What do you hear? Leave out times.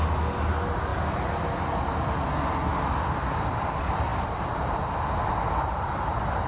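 Steady noise of multi-lane highway traffic: cars and semi-trucks passing at speed, tyre and engine noise with a deep low rumble.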